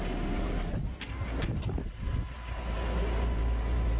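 Doosan DX140W wheeled excavator's diesel engine running steadily under load with a faint steady high tone over it as it holds a container on its slings. A few sharp clinks come between one and two seconds in.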